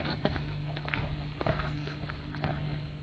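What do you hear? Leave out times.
Close-up biting and chewing of crispy fried chicken: irregular wet crunches and mouth clicks over a steady low hum.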